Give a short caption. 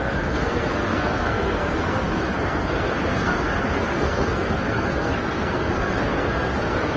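Fast-flowing canal water rushing past the bank close by, a loud, steady, unbroken rush.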